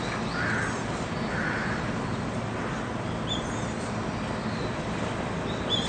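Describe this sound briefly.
Birds calling over faint outdoor background noise.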